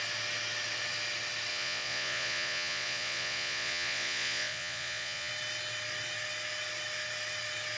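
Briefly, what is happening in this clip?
Hand-held hair dryer running steadily, a whine over rushing air, blowing a towel-wrapped dog dry.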